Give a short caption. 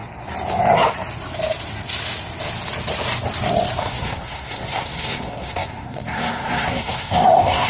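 Two dogs play-fighting, scuffling in dry leaves, with occasional short whines and other brief calls.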